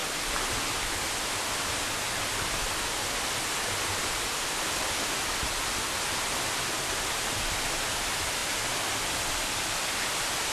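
Waterfall's steady, even rush of falling water.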